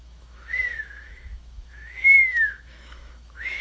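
A person whistling three notes, each a single pitch that glides, with breath audible around the tone. The first note lasts about a second and dips, the second rises and falls and is the loudest, and the third is short, near the end.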